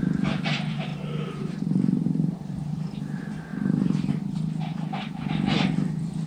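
Young kitten purring in soft swells that rise and fall about once a second.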